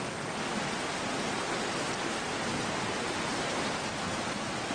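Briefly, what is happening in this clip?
Heavy tropical downpour: a dense, steady hiss of rain pouring onto muddy ground and a palm-thatched roof.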